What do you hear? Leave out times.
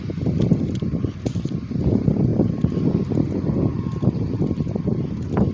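Wind buffeting the phone's microphone in irregular gusts, a loud low rumble that rises and falls.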